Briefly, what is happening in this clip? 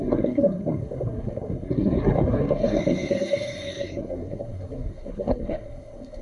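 A scuba diver breathing through a regulator underwater.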